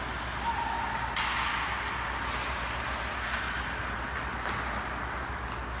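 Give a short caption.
Ice hockey practice sounds: skates scraping and sticks and pucks clattering, with a few sharp cracks of pucks striking sticks, pads or boards.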